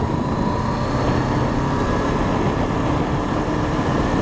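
Red sport-style street motorcycle riding steadily along a gravel road: a steady engine drone under heavy wind noise on the microphone.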